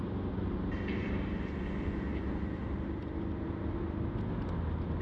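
Steady drone of a car driving at motorway speed, engine and tyre noise heard from inside the cabin.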